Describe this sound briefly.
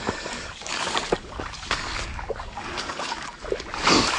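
Footsteps splashing and sloshing through shallow floodwater and mud, in an irregular walking rhythm.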